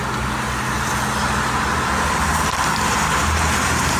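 Steady low hum of an engine running, slowly growing louder, with a few faint clicks.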